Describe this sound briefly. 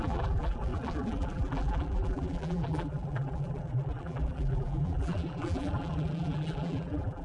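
A franchised city bus's engine and drivetrain running under way, heard from inside the passenger cabin.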